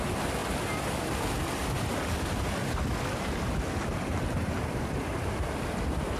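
Ocean surf washing steadily onto the beach, with wind buffeting the microphone in the low end.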